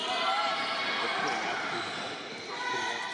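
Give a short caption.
Youth basketball game on a hardwood gym floor: sneakers squeaking as players cut and stop, with voices calling out on court.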